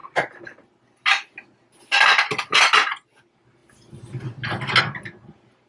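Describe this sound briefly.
China teacups and dishes clinking and clattering as they are handled and set down in a cardboard box, in a string of separate knocks.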